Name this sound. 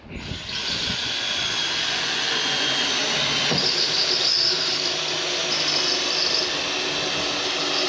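drill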